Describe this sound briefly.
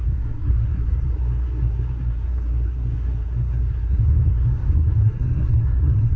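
Car driving along a gravel road: a loud, steady low rumble of tyre and road noise.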